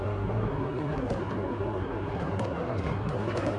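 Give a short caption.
Steady low hum and hiss.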